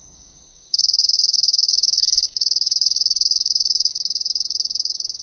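High-pitched insect chirring, a rapid pulsing trill that starts suddenly about half a second in, breaks off for an instant near the middle, then resumes and fades out near the end, over a faint steady high insect hum.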